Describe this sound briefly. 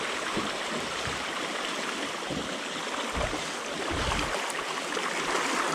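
Steady rushing of a shallow river flowing over gravel around a kayak, with a few brief low thumps.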